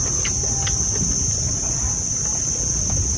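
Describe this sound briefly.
Insects chirring steadily in one unbroken high tone over a low background hum, with a few faint clicks.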